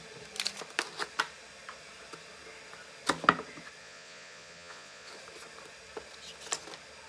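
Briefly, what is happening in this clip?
Hands unpacking a plastic sunscreen bottle from its cardboard retail packaging.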